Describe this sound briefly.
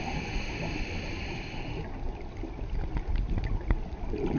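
Scuba diver breathing through a regulator, heard underwater: a hissing inhale alternates with a long rush of exhaled bubbles, about four breaths in turn.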